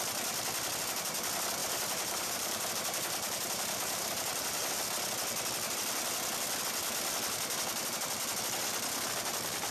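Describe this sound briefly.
Supercharged nitromethane-burning ("fuel motor") drag boat engine being test-fired as a warm-up: it runs at a steady idle through open short headers, a loud, even rapid-fire rattle.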